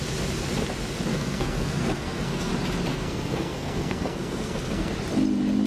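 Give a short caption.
A steam locomotive approaches, its running noise growing steadily louder.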